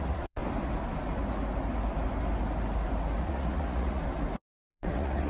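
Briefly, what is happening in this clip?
Steady airliner cabin noise in flight: an even, loud rumble and rush of air with a deep low end.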